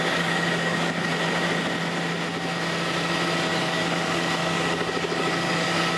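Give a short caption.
Helicopter in flight heard from inside the cabin: steady engine and rotor noise, a constant low hum with a few steady higher whining tones over it.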